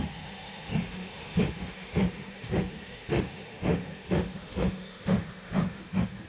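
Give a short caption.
GWR Manor class 4-6-0 steam locomotive 7820 Dinmore Manor pulling away from a station with its train.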